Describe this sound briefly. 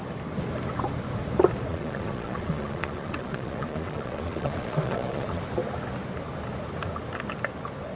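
Muffled water noise picked up by a camera held underwater.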